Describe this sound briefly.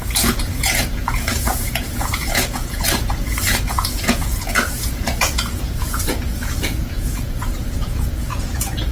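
Jindo dog chewing a hard dried treat: a long run of irregular crunches and clicks from his teeth.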